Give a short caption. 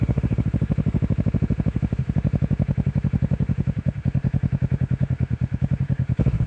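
2012 Kawasaki ER-6n's 649 cc parallel-twin engine running loud through a full Akrapovic exhaust with no dB-killer, the recording slightly overdriven.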